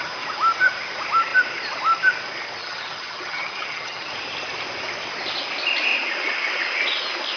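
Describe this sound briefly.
Several songbirds singing at once.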